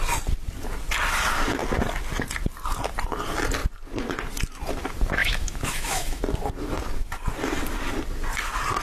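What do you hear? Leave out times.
Close-up biting and crunching of frozen passion fruit ice, a dense, continuous run of sharp cracks and crackles as the ice is chewed.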